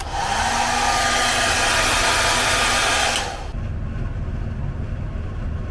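An electric dryer's fan blowing air for about three seconds, with a steady motor whine under the rush of air. It switches off with a click near the end of the blowing, and a low background rumble continues afterwards.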